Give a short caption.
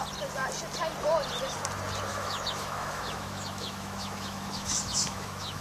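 Hoofbeats of a cob on a soft arena surface, growing louder as the horse approaches a crosspole.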